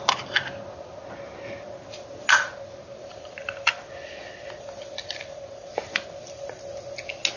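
Scattered small clicks and taps at close range, a dozen or so at uneven intervals, one much louder sharp click about two seconds in, over a faint steady hum.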